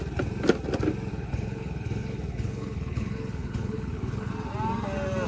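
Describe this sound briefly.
A vehicle engine idling steadily. Over it come a few sharp clicks and clanks of metal tools being handled.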